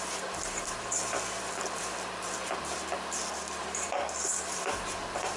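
Silicone spatula stirring and scraping thick oatmeal-raisin cookie dough in a stainless steel mixing bowl, with scattered sharp clicks and knocks against the bowl. The loudest come about four seconds in and in a quick cluster near the end.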